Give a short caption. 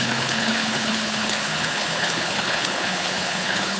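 CNC-converted Grizzly G0704 benchtop mill running its spindle while a quarter-inch end mill cuts a circular profile through a white sheet, the axes driven by stepper motors.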